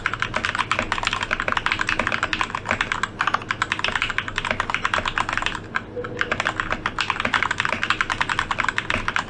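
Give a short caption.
Continuous fast typing on a Royal Kludge RKG68 mechanical keyboard fitted with Gateron Milky Yellow linear switches: a dense run of keystrokes, broken by a handful of brief pauses.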